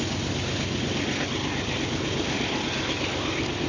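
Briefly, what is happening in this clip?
Freight train passing close by: double-stack well cars' wheels running over the rails.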